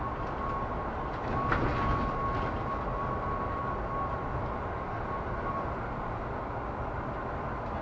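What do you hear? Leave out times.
A Solaris Urbino 18 articulated city bus under way, heard from on board: steady engine and road rumble.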